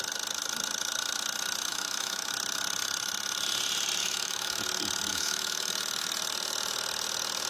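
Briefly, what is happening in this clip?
Twin-cylinder model Stirling hot-air engine, heated by two alcohol burners, running on its own with a steady fast mechanical whir.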